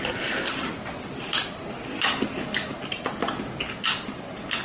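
Mouth sounds of someone tasting sticky honey barbecue-style sauce on boneless chicken: a handful of soft, wet smacks and clicks, spaced about half a second to a second apart.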